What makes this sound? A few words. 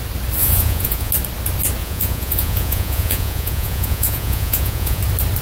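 hand fidgeting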